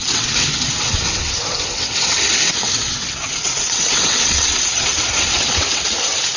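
Dry corn stalks and their papery leaves crackling and rustling as they are snipped at the base with hand pruners and pulled out of the soil.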